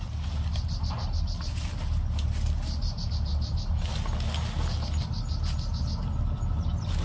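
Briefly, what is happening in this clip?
An insect trilling in evenly pulsed bursts over a steady low outdoor rumble, with scattered crackles of dry leaves and sticks being pushed under a small fire that is catching.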